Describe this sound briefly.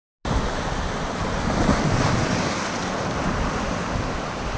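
Sea waves washing and foaming around shoreline rocks, with wind buffeting the microphone.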